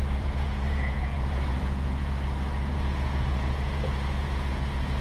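A sailing catamaran's engine running steadily as the boat motors along, a low even hum, with wind and water rushing past.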